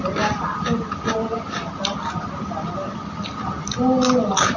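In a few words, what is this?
crackers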